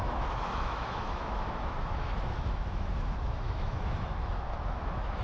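Wind buffeting the microphone of a moving bicycle's camera: a steady, loud low rumble with a rushing noise that eases about a second in.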